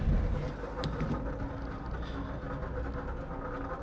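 Grain auger running steadily, with shelled corn pouring off it into a grain bin: a continuous mechanical rattle over a low hum.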